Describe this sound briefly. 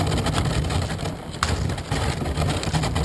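Kayak hull pushing through thin skim ice on a lake: continuous crunching and crackling as the ice breaks and scrapes along the plastic hull.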